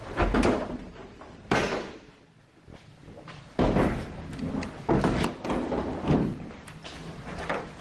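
A loose car hood being carried and handled, knocking and rattling as it is moved, with a sharp bang about one and a half seconds in.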